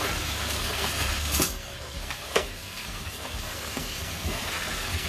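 Deep-fryer oil sizzling steadily, with a few sharp clicks and knocks from metal tongs and plastic takeaway boxes being handled.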